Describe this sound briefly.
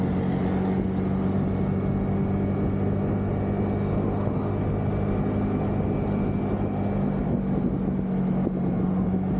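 Honda scooter's small single-cylinder engine running at a steady cruising speed, an even hum that holds the same pitch throughout, over constant wind and road noise from riding in the open.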